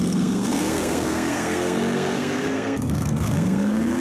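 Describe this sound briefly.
Drag-racing car engines revving and accelerating hard down the strip, heard in a string of short clips. The engine pitch climbs, levels off and climbs again as the cars change gear.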